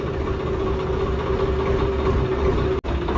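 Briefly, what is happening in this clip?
Swaraj 855 tractor's diesel engine idling steadily.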